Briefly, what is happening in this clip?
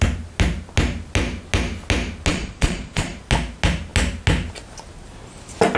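Wooden toy parts scraped and handled on a workbench.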